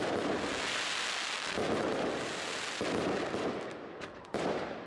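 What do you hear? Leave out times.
Consumer fireworks display going off: a dense, almost unbroken barrage of bangs and crackle from aerial bursts.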